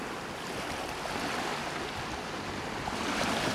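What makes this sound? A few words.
waves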